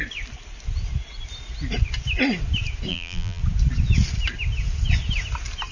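Birds chirping, many short falling chirps, with one longer falling call about halfway through, over a low rumble that sets in about a second in and eases off near the end.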